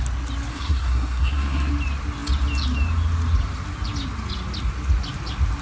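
Outdoor ambience: wind rumbling on the microphone, with a small bird chirping five quick short notes near the middle, and a few light scattered ticks.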